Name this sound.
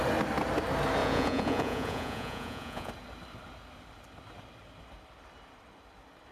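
train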